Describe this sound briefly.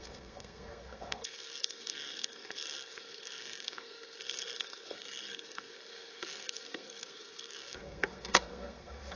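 Small clicks, taps and scratches of a Fairphone 4 being reassembled by hand, its parts and screws worked with a small screwdriver.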